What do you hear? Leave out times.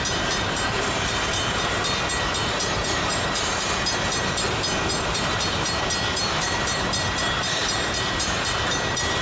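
A freight train of covered hopper grain cars rolling steadily past, making the continuous rolling noise of steel wheels on rail.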